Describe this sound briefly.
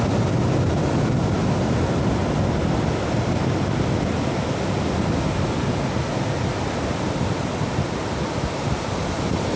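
Ocean surf breaking on the shore: a steady rushing wash that slowly swells and eases.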